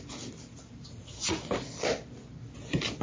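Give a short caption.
A tarot deck being shuffled by hand: irregular soft clicks and snaps of the cards, in short clusters with pauses between.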